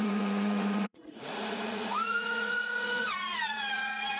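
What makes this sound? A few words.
thickness planer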